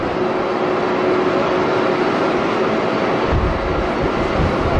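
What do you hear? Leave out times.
Business jet's rear-mounted turbofan engines running with a steady, even jet noise as it rolls along the runway. Strong wind buffets the microphone in irregular low rumbles.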